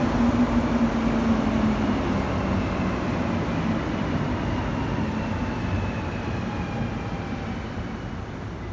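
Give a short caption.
Rubber-tyred Montreal Metro Azur (MPM-10) train pulling into the station.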